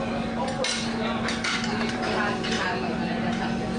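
Restaurant background noise: indistinct voices and dishes and cutlery clinking, with one sharp clink a little under a second in, over a steady low hum.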